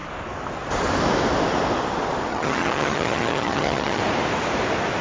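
Ocean surf breaking and washing up a sandy beach: a steady rushing wash that gets louder about a second in.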